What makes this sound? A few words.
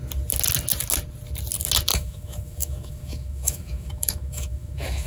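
velcro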